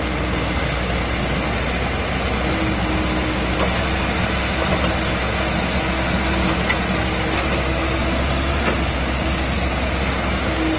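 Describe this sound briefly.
Komatsu hydraulic excavator's diesel engine running steadily as the machine digs, its note swelling slightly now and then under load. One brief knock sounds late on.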